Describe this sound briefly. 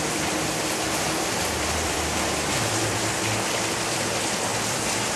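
Steady rush of running water, an even hiss with no pauses.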